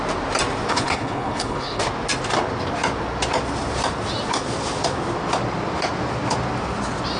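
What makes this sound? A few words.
kitchen utensils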